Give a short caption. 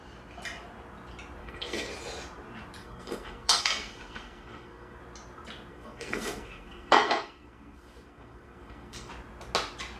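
Metal spoon clinking and scraping against a ceramic soup bowl in several sharp clinks while soup is eaten, with short slurps between them.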